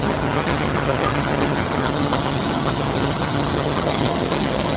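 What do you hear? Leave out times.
Nilgiri Mountain Railway toy train running, heard from an open coach doorway: a steady rumble of metre-gauge coach wheels on the rails, with light clicks as they pass over the rail joints.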